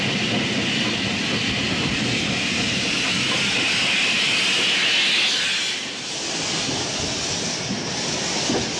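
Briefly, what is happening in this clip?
Steam locomotive sounds.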